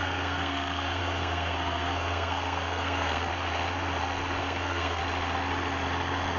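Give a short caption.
John Deere tractor's diesel engine running steadily under load as it pulls a disc harrow through dry soil, a constant low drone.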